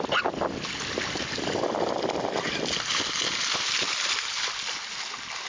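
Dog splashing and wading through shallow surf, with wind rushing over the microphone.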